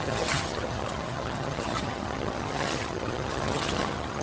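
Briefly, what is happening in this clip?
Shallow river running over a rocky riffle, a steady rushing of water, with wind buffeting the microphone in low rumbling gusts.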